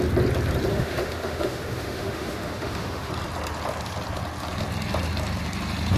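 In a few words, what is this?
motor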